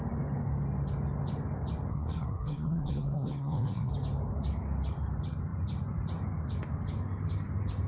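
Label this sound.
animal chirping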